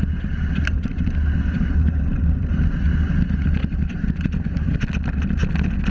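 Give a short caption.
Mountain bike riding downhill on a rocky dirt trail: a steady rumble of wind on the bike-mounted camera's microphone and knobby tyres on gravel, with many small rattles and knocks from the bike over the bumps.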